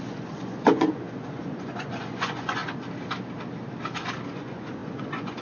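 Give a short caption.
Hands opening a small cardboard product box and its packaging: a few sharp clicks and taps spread out, with stretches of rustling and scraping of cardboard.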